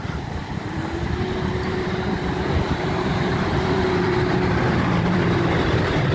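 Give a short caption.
A heavy cargo truck's engine running at idle.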